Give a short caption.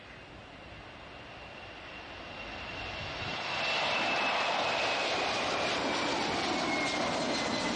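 Boeing 767 twin-jet taking off.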